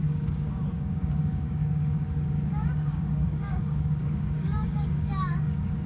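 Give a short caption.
Cabin noise inside a Boeing 787-10 airliner taxiing: a steady low drone from the idling engines and cabin air, with a few faint steady whining tones above it. Faint voices are heard a few times.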